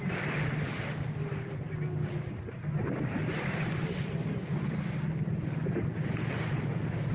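Boat's steady low engine hum under the rush of water and wind gusting on the microphone, the wind noise swelling every second or two.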